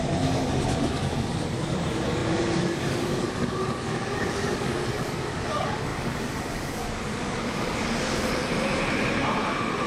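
Tobu 30000 series electric train running, its traction motors giving a whine that slowly rises in pitch as it gathers speed, over steady wheel and rail rumble.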